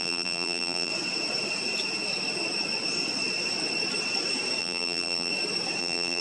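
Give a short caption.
Steady high-pitched insect drone, one unbroken tone held throughout, over a soft even background hiss.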